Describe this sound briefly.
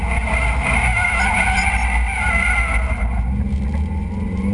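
Car engine driven hard on a track, revving up and dropping back repeatedly through shifts and lifts.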